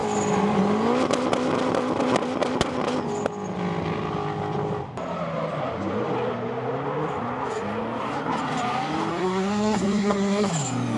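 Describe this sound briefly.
Turbocharged Toyota Corolla AE86 drift car's engine revving up and down over and over, its pitch climbing and dropping in repeated sweeps, with tyres screeching as the car slides.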